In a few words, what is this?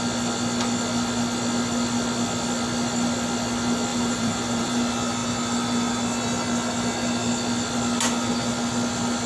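hum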